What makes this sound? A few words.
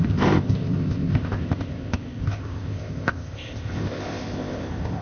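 vehicle engine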